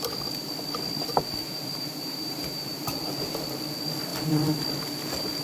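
Bees buzzing in a low, steady hum that swells briefly near the end, with a thin high-pitched steady tone behind it and a few sharp clicks.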